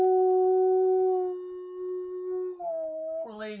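A man imitating a wolf howl with his voice: one long howl held on a steady pitch, then a few shorter calls that break higher near the end.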